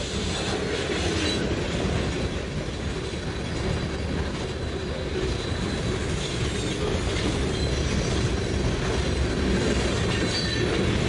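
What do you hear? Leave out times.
Freight train's covered hopper cars rolling past close by: a steady rumble of steel wheels on the rails. Brief high-pitched wheel squeals come and go.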